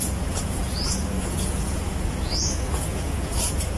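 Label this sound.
bird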